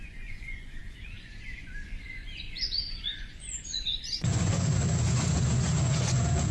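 Birds chirping and twittering in quick short calls. About four seconds in, this gives way abruptly to louder, steady outdoor background noise with a low rumble and a thin, steady high-pitched tone.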